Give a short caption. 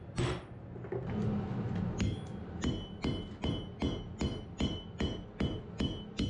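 Hand hammer forging red-hot wrought iron on an anvil.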